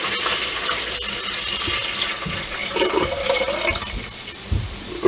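Fermented wash poured from a glass jar into a metal still pot, splashing steadily and fading as the stream thins to a trickle. A light knock comes near the end.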